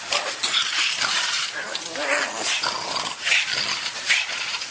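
Pug growling in rough, uneven bursts while being held down for his ear medicine, resisting the handling.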